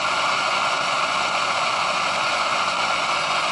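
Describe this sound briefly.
Open-squelch AM receiver hiss from two CB radios at full volume with no antenna, played in turn.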